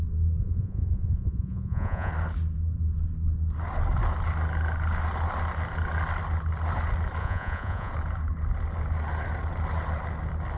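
A motor running steadily with a low hum, joined about three and a half seconds in by a loud, even hiss of wind or water.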